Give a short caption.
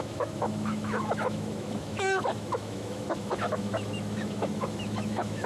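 A flock of 11-week-old chickens calling.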